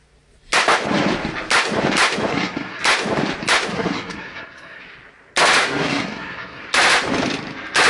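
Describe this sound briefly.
Rheinmetall Steyr RS556 5.56 mm rifle firing a string of about ten shots in quick, uneven succession, each crack trailing a fading echo.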